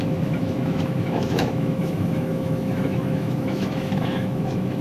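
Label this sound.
straw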